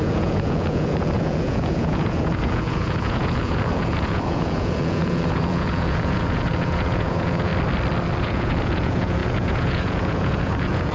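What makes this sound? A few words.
motorcycle engine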